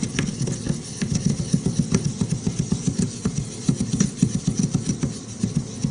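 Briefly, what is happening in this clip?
A nagura stone rubbed rapidly back and forth on a wet Shapton #5000 water stone, a gritty scrubbing that raises a slurry on the stone's surface.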